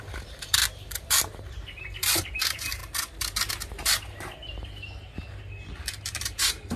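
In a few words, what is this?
banana leaves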